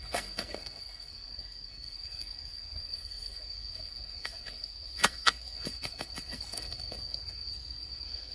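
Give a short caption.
A steady high-pitched insect drone, with scattered sharp snaps and cracks over it.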